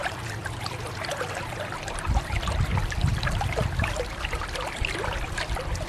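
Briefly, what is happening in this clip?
A stream of running water splashing over a plastic toy dump truck held in the hands and into a shallow pool of water below, steady throughout.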